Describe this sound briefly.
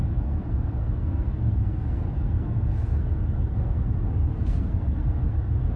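Steady low rumble inside the cabin of a 2018 Toyota Highlander idling, with light, irregular taps of a finger on a touchscreen scattered through it.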